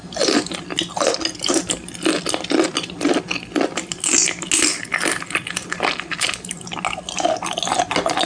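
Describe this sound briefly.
Close-miked chewing and biting of raw peeled shrimp: a steady run of short, wet mouth clicks.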